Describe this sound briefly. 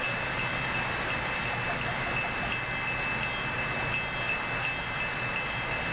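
Three-rail O-scale model freight train rolling past on the track: a steady rushing clatter of metal wheels.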